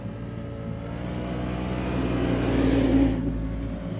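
Snowmobile engines running at speed on a trail, one machine growing louder as it approaches and passes close about three seconds in, with another coming up behind it.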